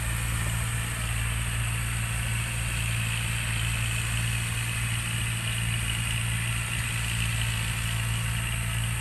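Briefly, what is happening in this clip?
A small engine running steadily at one even pitch.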